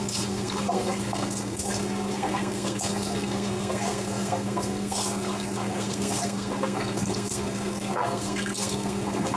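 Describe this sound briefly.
Water splashing in a bathroom sink as hands scoop it up to rinse emulsified cleansing balm off the face, with a steady low hum underneath.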